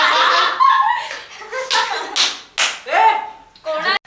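A group laughing and talking over one another, then three sharp hand claps about two seconds in, the loudest sounds here.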